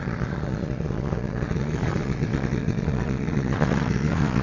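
Snowmobile engine running steadily, getting slightly louder toward the end.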